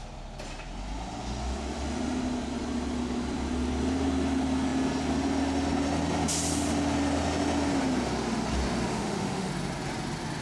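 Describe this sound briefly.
Diesel engine of a small GMC garbage truck with a Heil Rapid Rail automated side-loader, running on a residential street.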